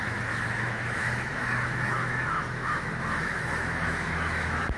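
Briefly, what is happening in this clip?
A large flock of crows cawing overhead, many calls overlapping into a continuous chorus.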